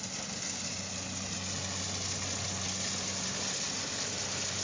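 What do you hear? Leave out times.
Kubota tracked rice combine harvester running close by.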